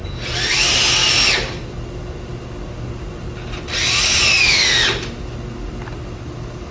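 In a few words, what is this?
cordless drill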